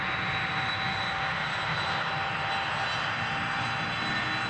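Engines of a small twin-engine regional airliner running steadily as it rolls along the runway: a continuous rushing noise with a high, steady whine over it.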